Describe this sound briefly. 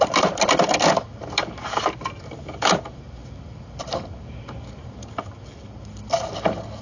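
Hard plastic toy trash bins and their contents clattering and knocking in scattered bursts as they are handled.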